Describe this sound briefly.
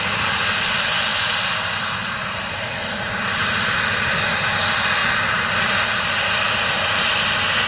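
Challenger MT775E rubber-tracked tractor's diesel engine working hard under load, pulling a ten-furrow reversible plough through stubble. It runs steadily, with a thin high whine held over the engine sound.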